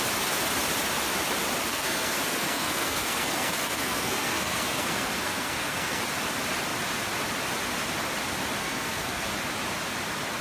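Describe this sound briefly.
Flood-swollen river water surging and churning through a mill race past a wooden water wheel.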